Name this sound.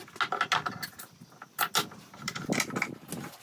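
router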